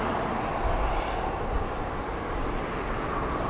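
Jet airliner engines making a steady noise, with wind buffeting the microphone.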